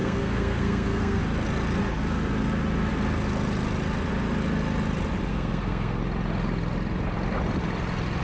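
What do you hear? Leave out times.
Engine of an Argo amphibious tracked vehicle running steadily as it drives across boggy ground, heard from on board.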